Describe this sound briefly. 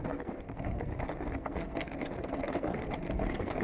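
Mountain bike rolling fast down a loose rocky trail: tyres crunching over rock and gravel, with constant rattling and knocking from the bike as it takes the bumps, heard close up from a camera mounted on the bike or rider.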